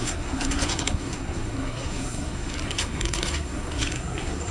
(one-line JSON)
{"title": "Bus 57 Paris - Bus 57", "date": "2011-07-18 14:30:00", "description": "world listening day", "latitude": "48.85", "longitude": "2.38", "altitude": "43", "timezone": "Europe/Paris"}